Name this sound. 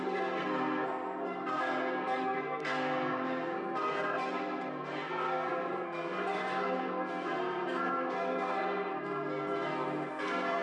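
church bells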